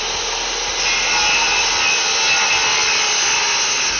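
Power saw cutting through wood in one steady, unbroken cut, its motor whining under the noise of the blade.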